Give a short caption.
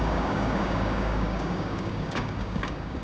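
Aerosol spray can hissing in a series of long bursts with short breaks, spraying onto the oily front crankshaft seal area of the engine.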